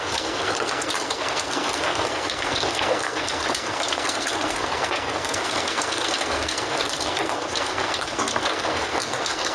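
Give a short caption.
Hail falling, a dense rapid patter of ice ticks.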